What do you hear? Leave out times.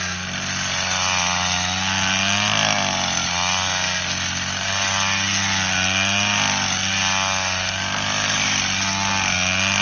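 Petrol brush cutter running at working speed while cutting grass. The engine's pitch rises and falls again and again.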